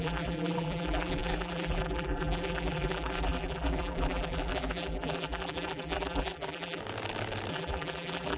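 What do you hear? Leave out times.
Racing kart engine heard from onboard.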